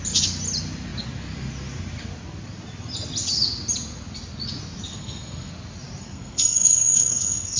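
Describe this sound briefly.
Wild birds chirping in the trees.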